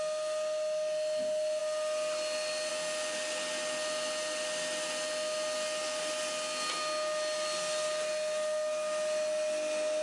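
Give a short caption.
Canister vacuum cleaner running, a steady whining tone over a rush of air.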